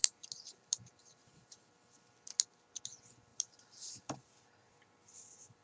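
Metal knitting needles clicking against each other as stitches are worked: a handful of sharp, irregularly spaced taps.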